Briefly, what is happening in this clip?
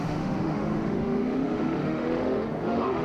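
Muscle cars accelerating hard away from a stop one after another, each engine note climbing in pitch as it revs up. There are three pulls.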